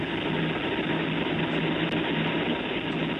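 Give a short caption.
New Shepard's BE-3PM rocket engine running during powered ascent: a steady, noisy rumble.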